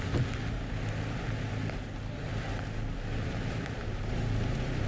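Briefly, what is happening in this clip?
Car engine running while driving, its pitch rising and falling several times as the revs change, over a steady hiss of rain and tyres on a wet road.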